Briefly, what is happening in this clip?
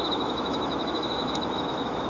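Insects trilling, a high, fast-pulsing chirp that comes and goes, over a steady background rumble.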